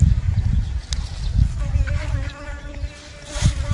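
A flying insect buzzing close by as a steady drone for about a second and a half in the middle, over a low rumbling noise on the microphone.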